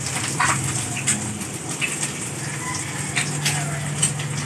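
Eggs frying in oil in a pan on a gas stove: a steady sizzle with scattered pops and crackles, over a faint low hum.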